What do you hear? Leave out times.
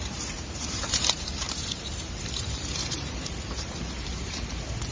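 Crinkly plastic wrapper toy on a string crinkling and crackling in short, irregular bursts as a kitten paws and grabs at it, with dry leaves rustling under the kitten.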